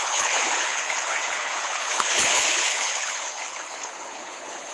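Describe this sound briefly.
Small ocean waves breaking and washing up a sandy shore.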